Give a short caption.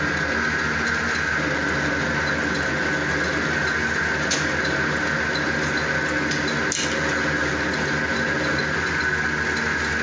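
Semi-automatic noodle machine running steadily, its rollers and cutters turning as they feed a dough sheet through and cut it into noodles.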